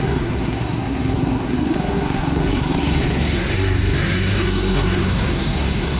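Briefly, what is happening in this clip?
Road traffic passing close by: motorcycles and other motor vehicles going by one after another, their engine sounds rising and fading with each pass.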